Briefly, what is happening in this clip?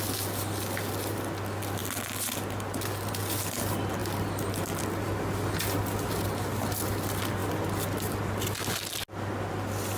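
Hands crushing moulded clumps of sand and cement, a gritty crumbling full of small crackles as the clumps break up and the grains pour into a barrel, over a steady low hum.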